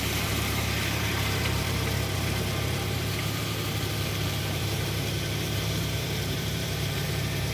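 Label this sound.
tractor engine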